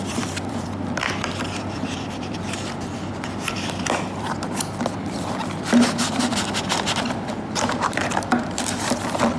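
Cardboard product packaging being handled and slid apart: the inner box scraping out of its cardboard sleeve, with scattered clicks and taps of cardboard. There are two sharper clicks about one and four seconds in, and a soft knock against the table a little later.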